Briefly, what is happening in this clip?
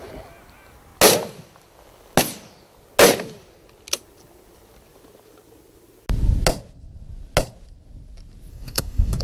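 Shotguns firing at driven red grouse: about a dozen shots spread across the time.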